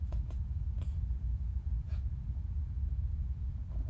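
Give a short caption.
Paperback picture book being handled.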